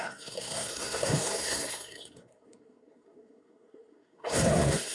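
Industrial sewing machine stitching fabric in two runs: a steady run of about two seconds, then a shorter, louder burst near the end.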